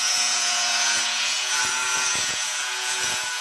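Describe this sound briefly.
Angle grinder grinding steel angle bar: a steady whine over the hiss of the disc on the metal.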